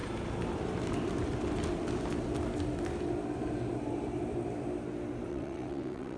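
Dung chen, long Tibetan telescopic horns, sounding a steady low drone of several held tones that eases off a little near the end. A few faint high clicks come through in the first half.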